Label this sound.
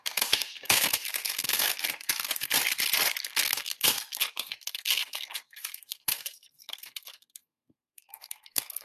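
plastic wrap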